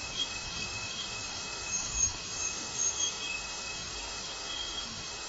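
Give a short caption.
High-speed dental handpiece with a diamond bur cutting an upper front tooth for a crown preparation.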